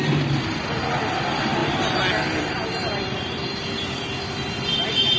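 Busy street traffic at a junction: car engines and tyres passing close by in a steady wash of traffic noise, with voices in the background.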